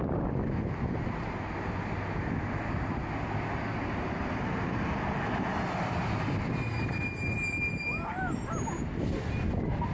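Busy road traffic running steadily, with a heavy truck and tipper trailer passing close by, its engine and tyres growing louder near the end.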